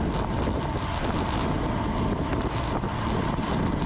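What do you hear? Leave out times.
Steady wind rush over a GoPro's microphone from riding a road bicycle at speed, with a faint steady hum underneath.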